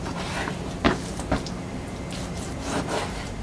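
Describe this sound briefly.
Kitchen knife cutting raw chicken thighs on a plastic cutting board: scattered soft knocks of the blade on the board and wet handling of the meat.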